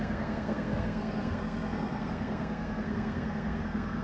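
A steady low mechanical hum with a rumble beneath it, like an idling engine.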